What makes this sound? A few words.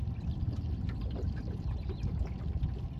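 water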